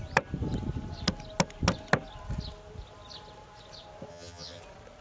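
Cleaver chopping on a thick wooden chopping board: a run of sharp chops in the first couple of seconds, then only a few light knocks. A steady insect buzz runs underneath.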